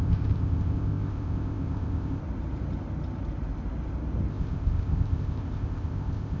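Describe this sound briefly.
Cabin noise of a camper van on the move: steady engine and tyre rumble.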